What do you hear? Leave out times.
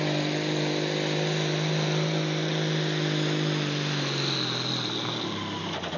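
Diesel pulling tractor's engine running flat out as it drags the weight-transfer sled.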